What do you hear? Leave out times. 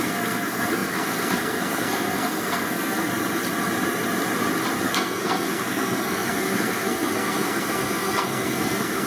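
Raw potato strips deep-frying in hot oil in an iron kadai: a loud, steady sizzle thick with crackling.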